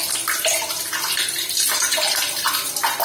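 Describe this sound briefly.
Running water splashing and bubbling steadily.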